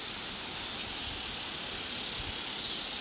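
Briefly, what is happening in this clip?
A steady, high-pitched chorus of insects.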